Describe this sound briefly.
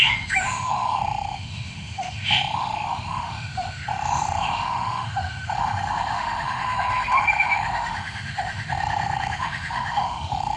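Dense chorus of calling animals.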